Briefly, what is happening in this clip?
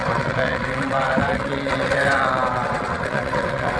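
Engine of a small wooden outrigger boat running steadily at low speed, with a constant low drone and even pulsing.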